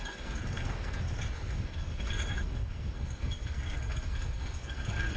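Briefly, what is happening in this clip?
Mountain bike rolling fast down a dry dirt singletrack: a heavy low rumble of wind and tyre noise on the microphone, with constant clattering and rattling from the bike jolting over the rough trail.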